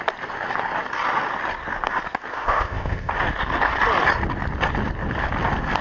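Ice skate blades scraping and gliding over rough outdoor rink ice, with several sharp clacks of hockey sticks striking the ball and the ice. A low rumble swells from about halfway through.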